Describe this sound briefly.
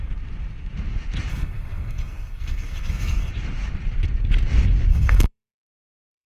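Wind buffeting a small action-camera microphone, a steady low rumble.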